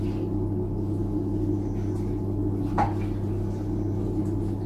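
Stock being poured from a glass jug into a slow cooker, faint under a steady low hum, with one sharp clink about three seconds in.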